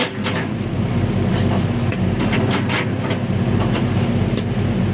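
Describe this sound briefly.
Backhoe loader's diesel engine running steadily under digging load while the bucket works into broken rock, with repeated knocks and clatters of stone against the steel bucket.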